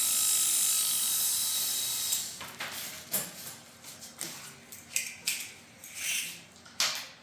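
Electric pet hair clippers buzzing steadily as they shave a small dog's fur, switched off about two seconds in. After that, scattered short rustles and clicks.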